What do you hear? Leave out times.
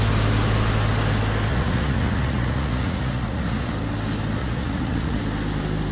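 A steady low engine drone that slowly fades, mixed with wind noise on the microphone.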